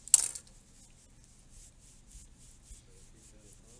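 A sharp scrape about a third of a second in, then a run of faint, quick rubbing strokes, about four a second.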